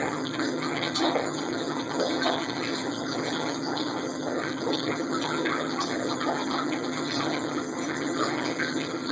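Aquarium filtration running: water trickling and splashing steadily, with a low steady hum underneath.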